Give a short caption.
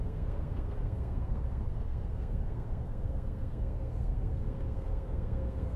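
Steady low rumble of a coach's engine and tyres on a snowy road, heard from inside the passenger cabin.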